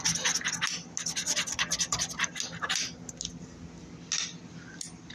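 Scratching the latex coating off a paper lottery scratch-off ticket: a quick run of short rasping strokes for about three seconds, then a few single strokes.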